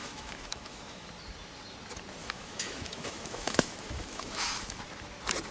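Overheated Gulf Wax (paraffin) burning in a pan on a Primus gas canister stove, the wax having passed its flash point and caught fire: a faint steady rush with scattered crackles and sharp pops, the sharpest about three and a half seconds in.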